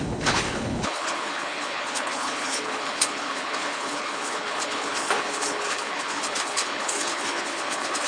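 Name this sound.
baking utensils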